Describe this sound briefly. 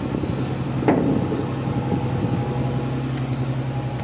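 Fishing boat's engine running with a steady low hum.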